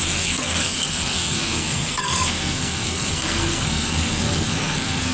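Shredded cabbage and potatoes sizzling in hot oil in a metal wok while a metal spatula stirs and tosses them, with a few light scrapes and clicks of the spatula on the pan over a steady hiss.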